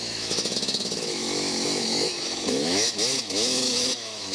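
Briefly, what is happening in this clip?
Dirt bike engine being ridden hard, revving up and dropping back again and again as the rider accelerates, shifts and rolls off for the trail. A loud hiss of rushing wind over the goggle-mounted camera rises and falls with speed.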